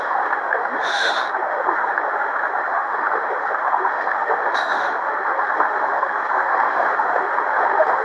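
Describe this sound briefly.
Shallow river water rushing and gurgling steadily over a rock ledge.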